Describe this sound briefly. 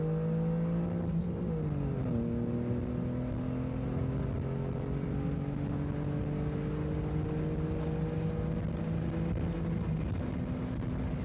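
Dodge Stealth twin-turbo 3.0-litre V6 accelerating, heard from inside the cabin.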